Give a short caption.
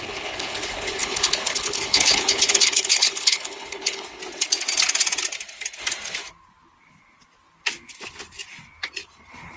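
Homemade electric pole-turning machine running.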